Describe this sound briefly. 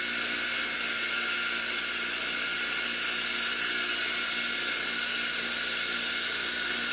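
Bench grinder running a wire wheel, with a painted metal door hinge held against it to strip the paint: a steady, high-pitched whir and scratch.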